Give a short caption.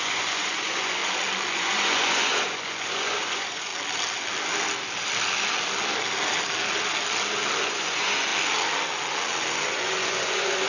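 Many demolition derby cars' engines running and revving together, their pitch rising and falling as the cars accelerate and ram each other.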